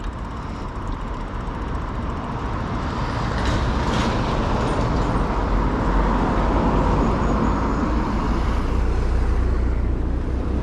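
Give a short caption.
Road traffic heard from a moving bicycle: vehicles going past in several slow swells over a steady low rumble.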